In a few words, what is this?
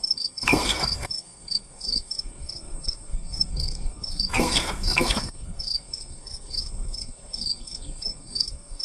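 insects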